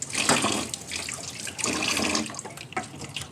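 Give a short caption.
Water splashing in a stainless steel kitchen sink as onions and chillies are rinsed in a metal bowl, with a few sharp knocks of the bowl.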